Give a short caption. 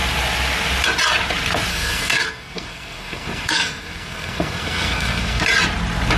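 Native chicken pieces and papaya chunks sizzling as they are sautéed in an aluminium wok. A metal spoon stirs and scrapes them.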